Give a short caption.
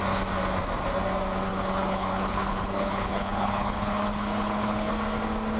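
Spec E30 BMW's inline-six racing engine running hard under load.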